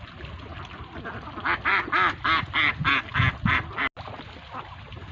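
Itik (Philippine native ducks) quacking: a rapid run of about eight loud quacks, roughly three a second, starting about one and a half seconds in and stopping abruptly about two seconds later.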